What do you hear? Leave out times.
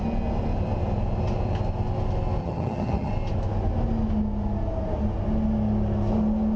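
BMW E30 race car's engine running hard at racing speed, heard from inside the stripped, roll-caged cockpit. The engine note holds steady, with a few short dips and recoveries in pitch.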